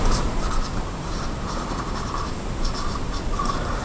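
Dry-erase marker writing on a whiteboard: faint, short scratchy strokes as an arrow and a word are written.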